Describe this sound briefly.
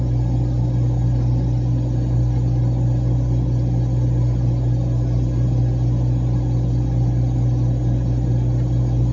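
Whirlpool ice machine compressor running with a steady hum.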